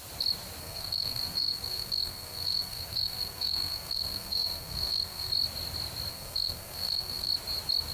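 Cricket chirping: a high chirp repeating two to three times a second over a low background hiss. It is the stock 'crickets' gag for nothing happening.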